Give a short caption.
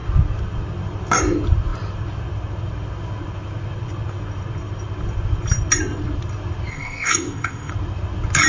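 A handful of light metallic clinks at irregular intervals, as a steel circlip and pliers are worked against a Honda scooter's rear CVT pulley while the clip is fitted over the pulley bearing. A steady low rumble runs underneath.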